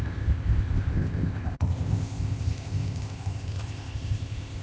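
Classic cars' engines idling and running as they roll slowly in a line, a steady low rumble. The sound cuts out for an instant just under two seconds in.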